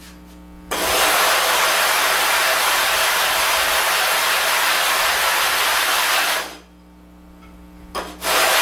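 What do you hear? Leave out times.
Sharpening stone being flattened: rubbed back and forth over loose dry abrasive grit on a glass plate, a loud gritty scraping.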